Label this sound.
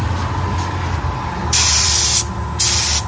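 spray gun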